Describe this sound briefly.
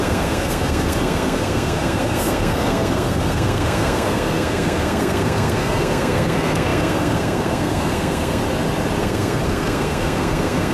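Steady road noise of a car driving, heard from inside the cabin, with a faint steady hum under it.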